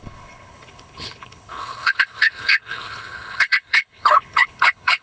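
Wild turkey calling: a short run of loud, raspy notes about two seconds in, then after a brief pause a longer run of evenly spaced notes, about four a second.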